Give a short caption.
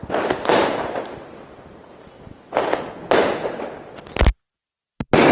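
Fireworks and firecrackers going off.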